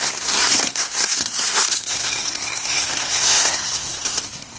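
A block of dry Maggi instant noodles being crushed by hand inside its plastic packet: crinkling plastic with dense crackling of the breaking noodles, dying down near the end.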